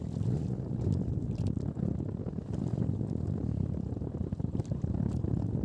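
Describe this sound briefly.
Wind buffeting the microphone on open water, a steady, uneven low rumble, with a few faint light ticks.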